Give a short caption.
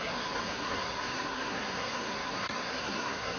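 A vehicle engine idling steadily, most likely the flatbed tow truck's, with voices in the background.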